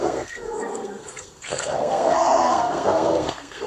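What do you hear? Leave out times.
Spotted hyena calling out under attack by African wild dogs.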